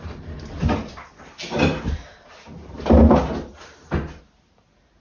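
Four dull knocks with a deep thud to them, about one a second, the third the loudest; the sound then cuts off suddenly about a second before the end.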